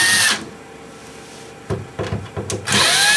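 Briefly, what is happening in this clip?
Cordless drill backing out the screws of a TV's plastic back cover, run in five separate bursts.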